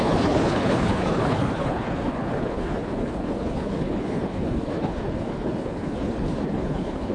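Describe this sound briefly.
Ocean surf breaking and washing over shallow sand, a steady rushing wash, with wind buffeting the microphone.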